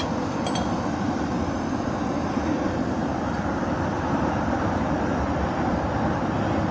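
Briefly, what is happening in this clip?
MSR Pocket Rocket canister stove burner running with a steady hiss under a pot of water being heated to boil.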